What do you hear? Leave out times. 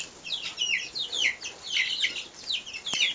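A brooder full of chicks and ducklings peeping constantly.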